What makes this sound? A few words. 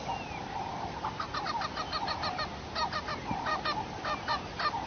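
animal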